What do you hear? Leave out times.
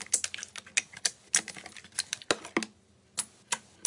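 Hands poking, pressing and kneading slime, making a fast, irregular stream of small sticky clicks and pops as air pockets in the slime burst.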